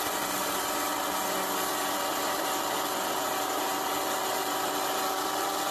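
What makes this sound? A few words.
chainsaw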